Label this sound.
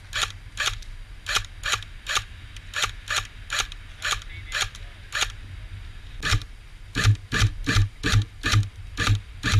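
airsoft gun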